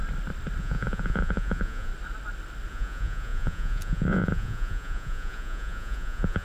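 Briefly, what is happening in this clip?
Muffled rumble of water and air against a GoPro's waterproof housing held at the surface of a hot spring pool.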